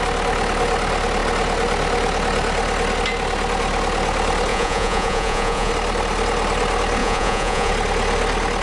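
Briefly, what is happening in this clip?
A 2001 Ditch Witch trencher's engine running steadily at an even speed while its hydraulics work the backhoe boom.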